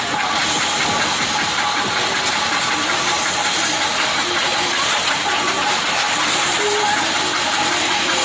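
Steam traction engine running, its exhaust chuffing in a quick, uneven beat over a steady hiss of steam.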